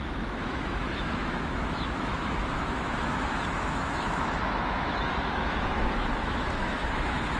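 Four CFM56 turbofan engines of an Airbus A340-300 running as the airliner rolls on the ground, a steady rumble and roar.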